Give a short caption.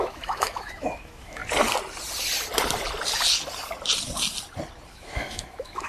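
A hooked fish splashing and thrashing at the surface as it is scooped into a landing net, with water sloshing and dripping around the net.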